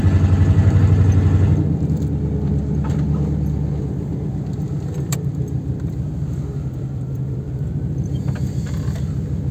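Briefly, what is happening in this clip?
Chevrolet G20 van's 5.7-litre V8 running on the road, heard from inside the cabin.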